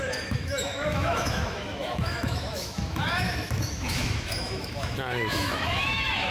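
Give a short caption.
Basketball bouncing and dribbling on a hardwood gym floor during play, the thuds echoing in a large hall, over indistinct voices of players and spectators.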